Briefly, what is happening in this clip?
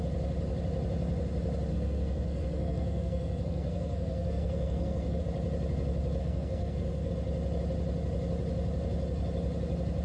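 A fishing boat's engine running steadily: a low, even drone that holds the same pitch throughout.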